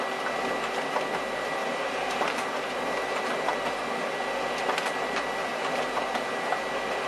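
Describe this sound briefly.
Konica Minolta magicolor colour laser multifunction printer starting a print job.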